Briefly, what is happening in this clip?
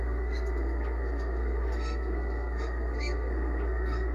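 Icom IC-7300 transceiver on 14.300 MHz upper sideband with no station coming back: steady receiver hiss and band noise, cut off above about 2 kHz, over a low hum.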